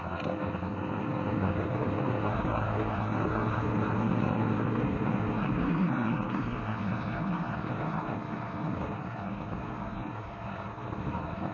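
Motor-vehicle engine hum in passing road traffic, heard from a moving bicycle: a steady engine note over tyre and road noise, strongest in the middle and easing off near the end. A couple of sharp clicks right at the start.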